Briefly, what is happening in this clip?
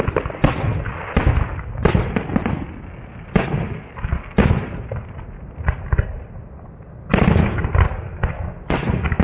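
Aerial firework shells bursting in a fast series of sharp bangs, often several close together, each trailing off in a rumbling echo.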